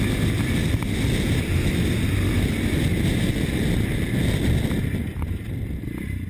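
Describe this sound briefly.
Vintage Husqvarna TC 500 motocross bike's engine running hard as it is ridden, its revs rising and falling.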